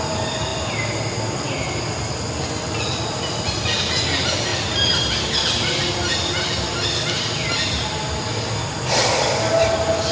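Outdoor forest ambience: a steady low rumble with scattered short, high, falling chirps through most of the stretch, and a brief burst of noise a little after eight and a half seconds in.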